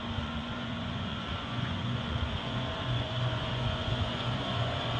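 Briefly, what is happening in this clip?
A steady low mechanical hum, like an engine or machinery running, with wind gusting on the microphone.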